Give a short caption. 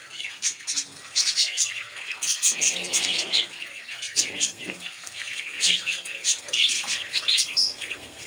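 A flock of budgerigars chattering continuously, a dense stream of short, rapid chirps and squawks.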